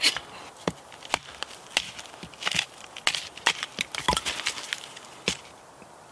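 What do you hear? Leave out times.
Hand saw cutting through a dead branch into short firewood rounds with quick, steady back-and-forth strokes.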